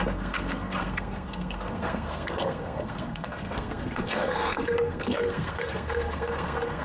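Quail dustbathing in a plastic tray of sand: irregular scratching, pecking and taps of claws and beaks against sand and plastic, with a brief rustling rush of scattered sand about four seconds in.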